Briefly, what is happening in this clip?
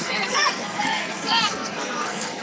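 Distant voices of players and coaches calling out across an open soccer field: several short shouts over a faint steady hiss of open air.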